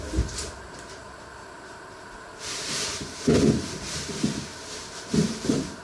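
Kitchen handling noises: a few separate knocks and clunks of things being moved and set down on the counter, with a short rustle about two and a half seconds in, just before the loudest knock.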